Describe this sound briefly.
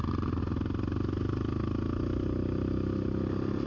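Off-road vehicle's engine running loudly, its pitch rising and falling with the throttle.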